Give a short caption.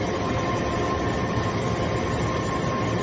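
Hydraulic metal-chip briquetting press running: the steady hum of its hydraulic pump motor, with constant tones.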